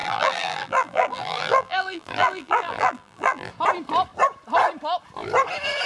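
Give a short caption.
Feral pig squealing loudly and over and over as hunting dogs hold it, in repeated cries with short breaks between them.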